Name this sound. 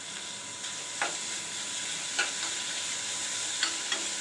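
frying onions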